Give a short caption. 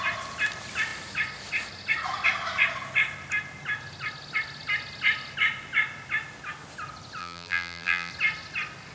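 Wild turkey gobbling several times, each gobble a short call falling in pitch. Between gobbles, long runs of fast, evenly repeated high chirps.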